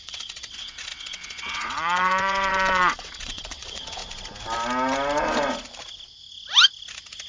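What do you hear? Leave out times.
Cows mooing several times.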